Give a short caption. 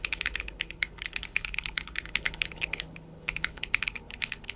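Steady fast typing on a KBDfans aluminum mechanical keyboard with lubed KTT Wine Red linear switches in an aluminum plate, o-ring gasket mounted: a dense run of keystroke clacks, broken by a few short pauses.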